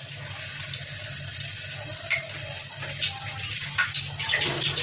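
Sliced onions sizzling in hot oil in a deep pot, the first stage of frying them brown. A soft hiss at first, then the crackle and popping grow busier from about three seconds in.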